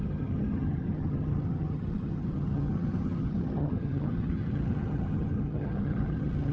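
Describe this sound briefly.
ATV engine running steadily under way, its pitch drifting slightly up and down with the throttle.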